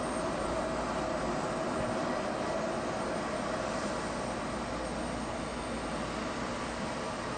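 Embraer E-Jet airliner taxiing past, its twin turbofan engines running at steady taxi power: an even roar with a thin high whine on top.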